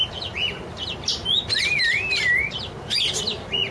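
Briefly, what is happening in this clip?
Songbirds chirping and singing: short whistled phrases that glide up and down in pitch, mixed with sharp chips, coming in irregular bursts.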